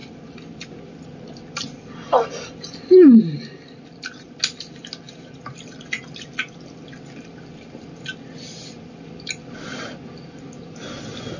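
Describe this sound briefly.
Close-miked eating of spicy ramen noodles: wet chewing and mouth clicks, with loud slurps of noodles and broth.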